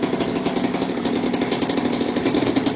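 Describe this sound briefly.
Brand-new 38 cc Zenoah G38 two-stroke model-aircraft engine running with its propeller on its first test run.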